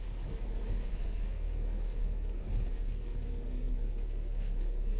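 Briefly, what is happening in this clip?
Double-decker bus in motion, heard from the upper deck: a steady low engine and road rumble.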